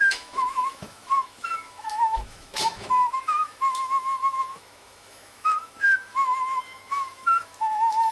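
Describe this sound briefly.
A tune whistled in short, slightly wavering notes that step up and down.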